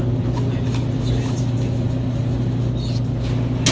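Steady low background hum with faint paper rustling and small handling ticks as a toilet paper tube is wrapped in white paper. A single sharp click comes near the end.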